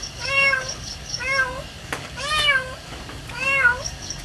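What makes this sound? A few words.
kitten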